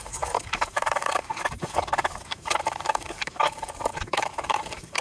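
Screwdriver undoing the screws in the plastic base of a Milwaukee M18 six-bay charger: a run of small, irregular clicks and taps, with the plastic housing being handled.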